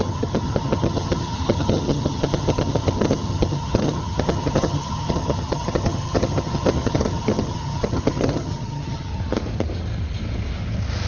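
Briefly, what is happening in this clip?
Fireworks show: shells launching and bursting in quick succession, a dense run of crackling pops over a steady low rumble.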